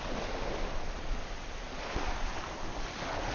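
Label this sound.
sea waves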